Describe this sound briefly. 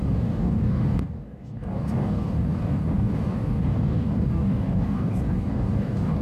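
Airbus A319 cabin noise on approach: a steady low roar of the jet engines and airflow, heard from a window seat.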